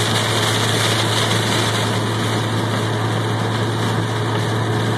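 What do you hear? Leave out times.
Inside a Pontiac GTO cruising on a highway through torrential rain: a steady low V8 engine drone under a constant wash of rain and tyre spray on the car.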